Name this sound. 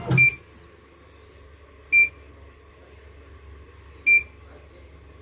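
embroidery machine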